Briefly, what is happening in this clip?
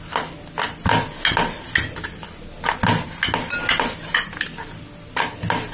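Wooden rolling pin working dough on a round wooden chakla board: many light, irregular wooden clacks and knocks as the pin is rolled back and forth and the board shifts on the counter.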